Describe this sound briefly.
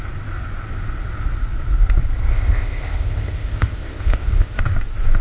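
Wind rushing over a GoPro's microphone on a fast downhill run on snow, with the hiss and scrape of sliding over the snow.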